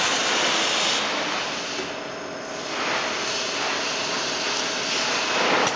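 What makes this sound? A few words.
printing machine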